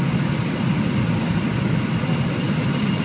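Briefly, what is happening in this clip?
Shinkansen bullet train running at about 290 km/h, heard inside the passenger cabin as a steady low rumble.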